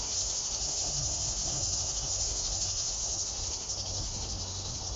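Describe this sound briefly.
A steady, high-pitched chorus of insects buzzing outdoors.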